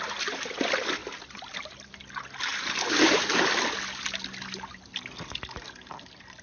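A wolf splashing and sloshing water in a tub as it steps and paws about in it. The sloshing is loudest about two and a half seconds in and dies down near the end.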